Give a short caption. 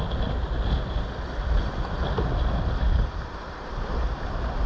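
Fast whitewater of a mountain river rushing around a kayak, with wind buffeting the camera microphone.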